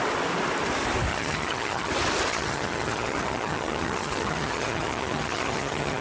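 Shallow surf washing in over a stony beach, a steady rush of foaming water, with wind buffeting the microphone.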